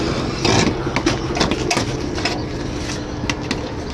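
1981 Chevrolet Malibu Classic engine idling steadily, heard from the driver's seat, with a few light clicks over it.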